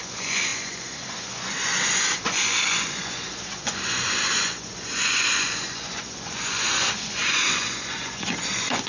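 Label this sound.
breathing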